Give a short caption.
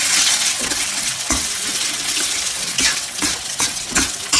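Metal ladle scraping and clinking against a metal wok as chopped food is stirred in hot oil, with a frying sizzle.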